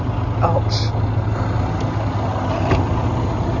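Semi truck's diesel engine idling with a steady low hum. A short, sharp scraping noise comes about a second in.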